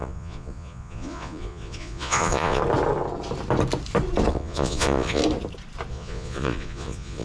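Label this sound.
switch housing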